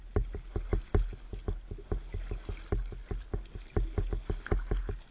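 Water lapping and slapping against the hull of a strip-built wooden sea kayak close to the waterline as it is paddled: a quick run of small slaps, about six a second, over a low rumble.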